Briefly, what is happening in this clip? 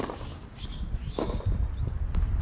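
Tennis ball rallied on an outdoor hard court.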